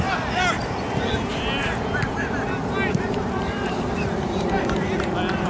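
Scattered shouts and calls from players and onlookers at an outdoor soccer game over a steady low background noise, with a sharp knock about three seconds in.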